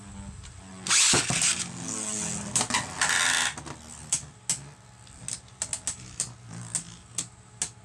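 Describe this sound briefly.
Two Beyblade Burst tops, Spryzen Requiem and Cyclops, in a plastic stadium.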